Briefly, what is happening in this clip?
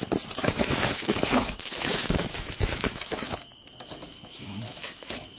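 Plastic zip ties being handled and pulled tight around radiant-heat tubing and rebar.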